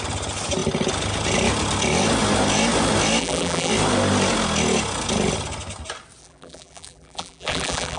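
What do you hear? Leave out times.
Yamaha Razz 49cc two-stroke scooter engine being started over and over.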